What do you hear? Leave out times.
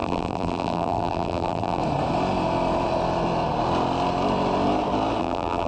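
Yamaha YFZ450R's single-cylinder four-stroke engine running under way on a test ride, its throttle position sensor just adjusted to cure a low-throttle bog.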